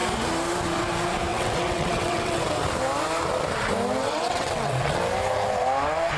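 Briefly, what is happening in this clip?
Drift cars' engines revving hard, the pitch rising and falling over and over as the cars slide through the corners.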